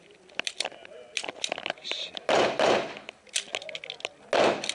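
Handgun shots at close range: two quick shots about a third of a second apart, then a single shot about two seconds later, each ringing off the range berms. Lighter sharp clicks fall between the shots.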